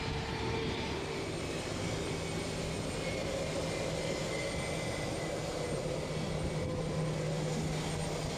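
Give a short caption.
Jet aircraft turbines running on the apron: a steady high whine over a low hum.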